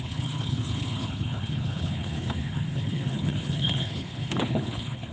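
Mitsubishi Canter's 2.8-litre 4M40 four-cylinder diesel idling steadily. About four seconds in, the cab door latch clicks as the door is pulled open.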